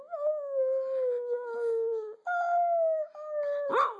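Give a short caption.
Cocker spaniel howling in several long, drawn-out notes, with a person howling along in a pack howl.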